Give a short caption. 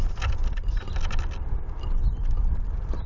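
Eurasian siskins feeding on a wooden bird feeder, their beaks and feet making quick irregular taps and clicks on the seed dish and perches, over a steady low rumble.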